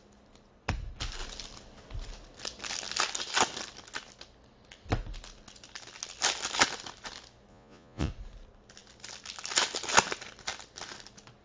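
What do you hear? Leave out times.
Foil trading-card pack wrappers being torn open and crinkled by hand, in about six bursts, with a few low knocks between them.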